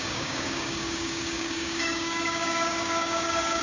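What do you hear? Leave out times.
The 9 kW spindle of an ATC CNC router running at high speed and milling a wood panel: a steady high whine with several overtones over a hiss.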